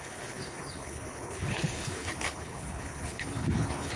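A faint steady outdoor background with a few small clicks and light knocks from hands handling the coaxial cable at the antenna's plastic connector box, scattered through the middle and latter half.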